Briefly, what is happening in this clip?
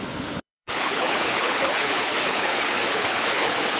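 Waterfall: a steady rush of water pouring into a pool.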